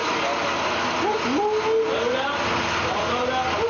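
Several young voices chattering together over the steady low running of an idling school bus engine.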